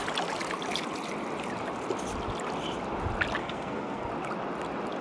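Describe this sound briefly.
Steady rush of a fast-flowing river, with a few short knocks.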